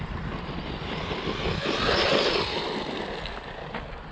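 Small electric RC buggy running on a gravel path, its tyres crunching over the gravel. The sound swells as the buggy comes close, about two seconds in, with wind rumbling on the microphone underneath.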